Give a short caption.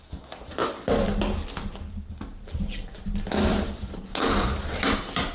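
Cardboard box and clear plastic packaging handled by hand as it is opened.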